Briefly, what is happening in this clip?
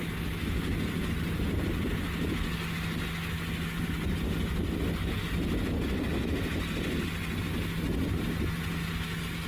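Heavy diesel engine idling steadily, with uneven low rumbling over it.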